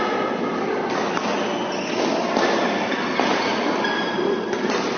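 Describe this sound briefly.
Badminton rally.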